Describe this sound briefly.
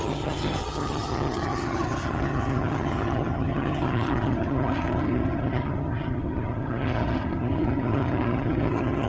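Loud aircraft engine noise from a display plane flying past, its pitch sliding down and back up several times as it passes and turns.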